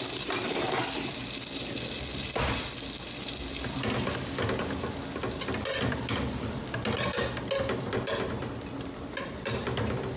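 Butter sizzling as it melts in a stainless steel saucepan, with a single sharp knock about two and a half seconds in. From about five and a half seconds in, a wire whisk stirs the butter, clicking and scraping against the pan.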